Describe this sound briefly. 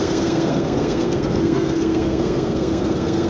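Go-kart engine running on the track, its pitch rising and falling as the throttle is opened and lifted off through the corners.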